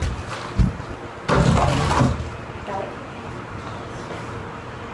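A soft thump about a second in, then a louder knock followed by a short rustling clatter about one and a half seconds in; otherwise quiet room.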